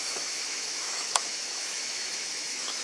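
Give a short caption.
A steady, high-pitched summer insect chorus.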